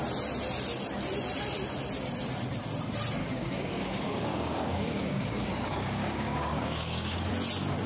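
Street traffic: cars driving past, with a low engine rumble that swells in the second half as a vehicle goes by close.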